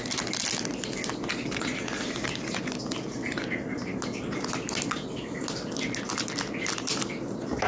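Foil wrapper of a Pokémon Trick or Treat booster pack crinkling in the hands as it is handled, a string of short irregular crackles, the loudest just before the end.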